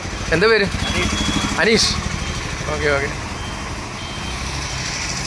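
Steady low rumble of a running vehicle engine, with three short voice sounds about a half, one and a half and three seconds in.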